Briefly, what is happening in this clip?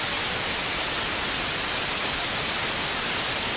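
Loud, steady white-noise static hiss, even and unchanging throughout, strongest in the high frequencies.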